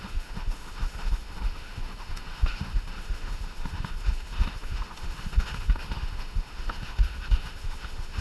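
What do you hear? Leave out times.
Mountain bike ridden over rough cross-country trail, rattling and knocking constantly over the bumps, with scattered sharp clicks.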